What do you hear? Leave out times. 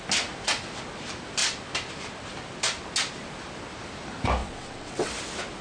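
Magic: The Gathering cards being handled at a table: a string of light, sharp clicks and taps.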